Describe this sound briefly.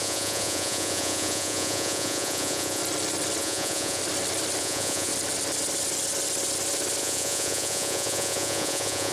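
Homemade drill-driven belt grinder running steadily.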